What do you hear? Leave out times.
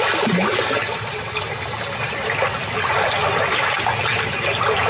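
Shallow river water sloshing and splashing around a crocodile moving through it, swelling and easing in irregular surges.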